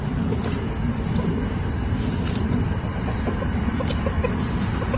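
A few faint taps of a rooster pecking at dirt and dry leaves, over a steady low outdoor rumble and an even high hiss.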